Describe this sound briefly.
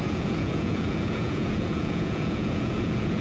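Steady cabin noise of a jet airliner in flight: a low, even rumble of engines and airflow, heard from inside the cabin near the wing.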